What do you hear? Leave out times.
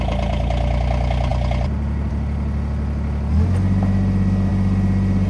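Kubota BX23S tractor's three-cylinder diesel engine running steadily.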